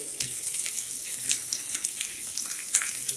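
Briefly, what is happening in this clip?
Rain falling and running off a roof edge, the drops splashing on wet stone paving: a steady patter with many separate splashes.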